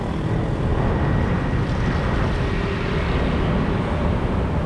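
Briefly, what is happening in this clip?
Steady city street traffic: cars and motor scooters passing close by, with a continuous low engine rumble.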